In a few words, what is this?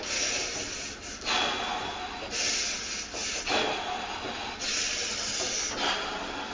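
breathing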